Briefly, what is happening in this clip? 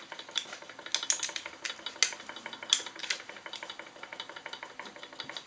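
Model hot air engine running steadily: a fast, even mechanical ticking and knocking from its moving parts.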